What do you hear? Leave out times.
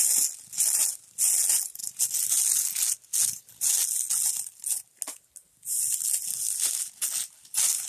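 Thin plastic shopping bag crinkling in irregular stop-start bursts as a cat mouths and rubs its face against it.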